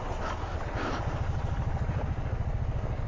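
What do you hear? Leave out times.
Motorcycles running on a dirt road: a KTM 390 Adventure's engine and tyre noise, with a Royal Enfield alongside.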